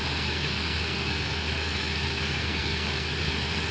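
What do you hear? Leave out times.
Case harvester's diesel engine running at a steady speed, a constant heavy drone.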